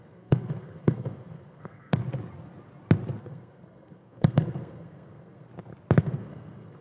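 Aerial firework shells bursting about 1 km away: about six sharp booms at irregular intervals, two of them doubled, each trailing off in a rolling, echoing rumble.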